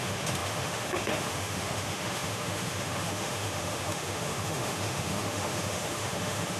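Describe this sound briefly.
Pot of stew boiling steadily in its broth.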